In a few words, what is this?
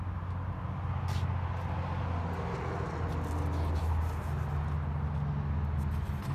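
truck engine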